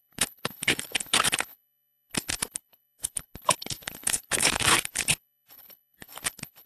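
Plastic candy and chocolate-bar wrappers crinkling and crackling as they are handled, in several short bursts of crackle with silent gaps between.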